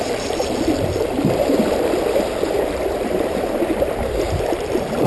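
Creek water running steadily in a fast current.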